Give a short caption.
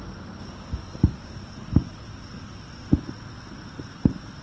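Distant aerial firework shells bursting, heard as about six dull booms at uneven intervals over a low steady hum.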